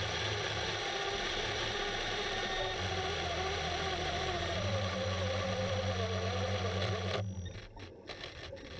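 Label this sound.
electric motor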